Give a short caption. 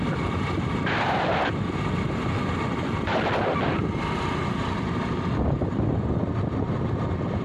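Motorcycle running at road speed with heavy wind noise on the microphone, broken by four short louder rushes of noise.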